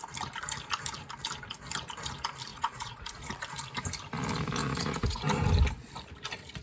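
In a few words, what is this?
dog drinking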